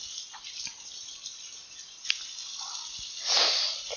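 Kitchen tap running faintly into a sink as hands are washed, with a couple of light clicks and a louder rush of water a little after three seconds in.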